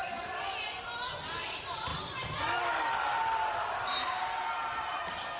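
Sound from an indoor volleyball game in a gymnasium: the ball being struck and bouncing, sneakers squeaking on the court, and players calling out.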